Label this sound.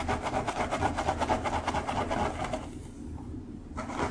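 hair scratching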